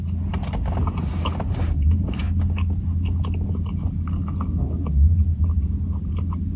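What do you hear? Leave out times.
A person chewing a mouthful of soft iced banana cake with pecans, with faint scattered mouth clicks and small crunches. A steady low hum runs underneath.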